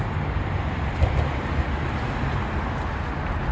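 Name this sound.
ambience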